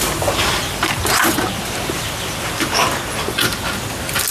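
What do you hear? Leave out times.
Hands rubbing seasoning into a raw whole fish in a plastic basin.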